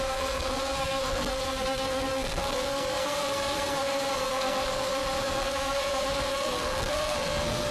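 ZMR250 racing quadcopter's four 2204 2300 kV brushless motors and propellers buzzing steadily in flight, heard from on board. The pitch holds even, wobbling briefly about six and a half seconds in as the throttle changes.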